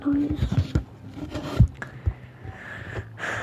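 A girl whispering close to a phone's microphone, with one sharp knock a little over one and a half seconds in and a breathy hiss near the end.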